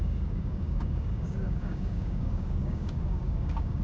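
Steady low hum inside the cabin of a parked Airbus A330-200, from its air-conditioning, with faint passenger chatter and a few light clicks.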